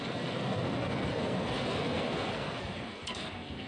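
A rushing noise swells and fades. About three seconds in, a metal spatula clinks once against the steel wok as the shredded papaya is stirred.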